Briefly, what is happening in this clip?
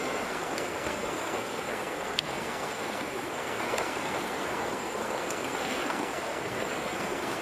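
River water flowing steadily over a shallow, rippling stretch, a constant rushing wash.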